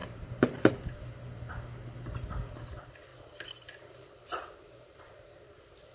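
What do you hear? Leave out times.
Light metallic clicks and taps of steel tweezers against a lock cylinder and a plastic pin tray while a spring and pins are picked out of the disassembled lock.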